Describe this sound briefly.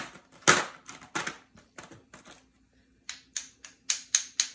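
Small toy hammer striking ice cubes in a plastic tub.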